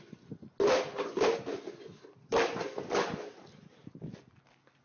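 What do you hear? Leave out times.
Old computer hardware being smashed.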